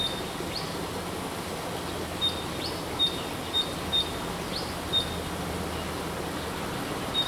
桃米橋, 桃米里 Puli Township - Next to the stream
Bird calls, Next to the stream
Zoom H2n MS+XY
Nantou County, Puli Township, 桃米巷68號, 30 April 2015, 13:28